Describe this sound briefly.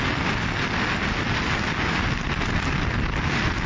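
Steady wind buffeting the microphone over the running motor of a small boat moving across the water.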